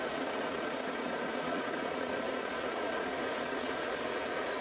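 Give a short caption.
A homemade turbocharger gas turbine jet engine running with a loud, steady rushing roar and a steady hum.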